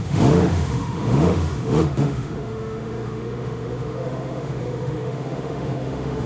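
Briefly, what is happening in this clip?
Turbocharged Honda K-series engine in an EF-chassis Honda starting up, with three sharp throttle blips right after it catches.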